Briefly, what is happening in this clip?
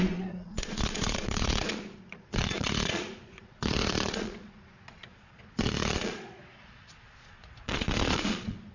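A power tool run in about nine short, loud bursts on the bolts that hold the carbide teeth on a Ditch Witch trencher chain, as broken teeth are taken off and refitted.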